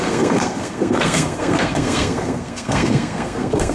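Soft, scattered bumps and rustles of a person rolling over on a gym mat with bare feet pressed against a chain-link cage wall.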